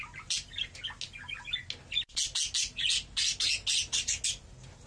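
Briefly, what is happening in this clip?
Budgerigars chirping and warbling in short twittering calls.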